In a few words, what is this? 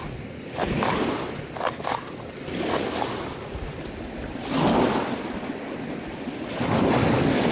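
waves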